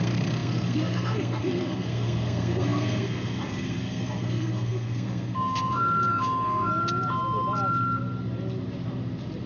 Cra., Bogotá, Colombia - Ambiente Iglesia San Tarcisio
In this ambience you can hear the northern part of Bogotá where you can see the traffic of one of the streets and the busiest race in the Cedritos neighborhood in front of the church.
Región Andina, Colombia, May 2021